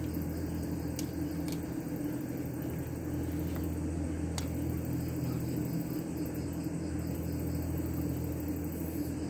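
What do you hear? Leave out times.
Steady low mechanical hum of a running motor.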